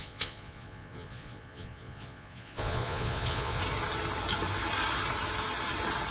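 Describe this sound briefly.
Wooden chopsticks knock against a wok several times in quick succession as lotus root slices are stirred in oil.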